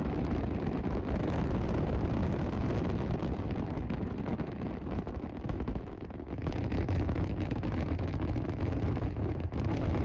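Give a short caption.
Fireworks display of aerial shells: a few separate bangs.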